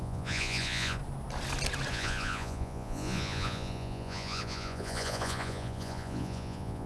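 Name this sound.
fishing reel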